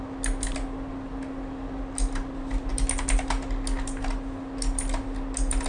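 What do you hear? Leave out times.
Typing on a computer keyboard in two bursts of rapid key clicks.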